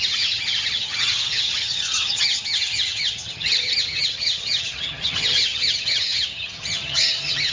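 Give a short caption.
A flock of small aviary birds chirping and squawking together, a dense, steady chatter of short high notes.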